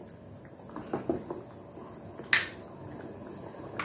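Spoon stirring chickpea curry in a pan: a few soft wet knocks, then a sharp ringing clink of metal on the pan about two and a half seconds in, and a lighter clink near the end.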